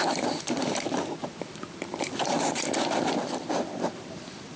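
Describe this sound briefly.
Matchbox Mercedes-Benz G63 AMG 6x6 die-cast toy truck pushed by hand along a backdrop.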